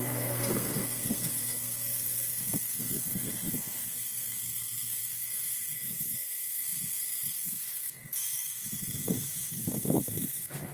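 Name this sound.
compressed air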